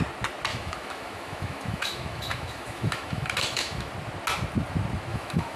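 Irregular plastic clicks and light knocks from a small black antenna housing with gold coaxial connectors being handled and fitted together, over the steady whir of an electric fan.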